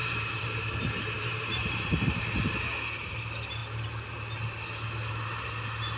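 New Holland 1545 combine harvester running steadily while harvesting rice, a constant low engine drone with steady higher-pitched tones above it. A few low thumps come about one and a half seconds in.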